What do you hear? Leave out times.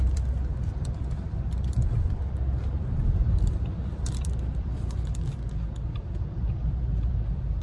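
A low, steady rumble with scattered short scrapes and rustles of handling.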